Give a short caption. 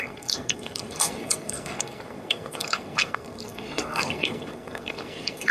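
Close-miked chewing and biting of sauced Korean fried chicken wings: many irregular sharp wet mouth clicks and smacks.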